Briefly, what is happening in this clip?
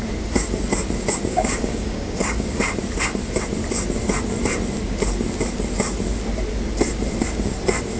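Small brush scrubbing lacquer thinner over a graphics card's circuit board around the GPU and memory chips.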